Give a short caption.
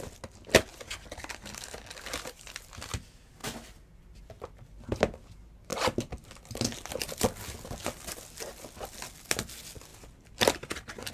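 Plastic shrink wrap and foil trading-card packs crinkling and tearing as they are handled and pulled open by hand, with many irregular sharp crackles.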